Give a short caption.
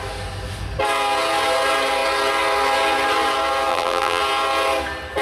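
Norfolk Southern diesel freight locomotive sounding its air horn in four blasts for a grade crossing.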